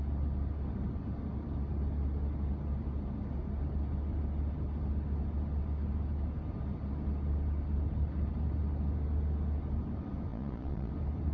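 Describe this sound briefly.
Steady low rumble of a car travelling at speed, heard from inside the cabin: engine and tyre noise.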